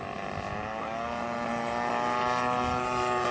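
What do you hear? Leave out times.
Radio-controlled model airplane's small engine droning in flight.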